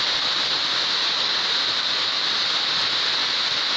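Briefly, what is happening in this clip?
Heavy tropical rain pouring down in a steady, dense hiss.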